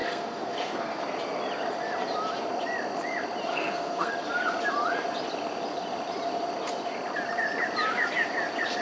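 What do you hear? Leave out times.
Morning outdoor birdsong: small birds chirping, with several runs of quick repeated trilled notes, over a steady high-pitched drone and a low steady hum.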